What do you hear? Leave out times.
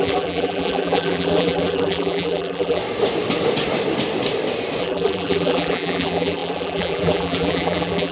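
Two passenger trains crossing at speed on adjacent tracks, heard from the open doorway of a coach of one of them: a loud, steady rush of steel wheels on rails with rapid clickety-clack as the wheels cross rail joints.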